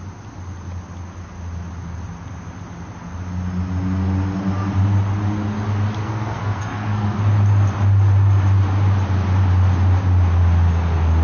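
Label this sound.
vehicle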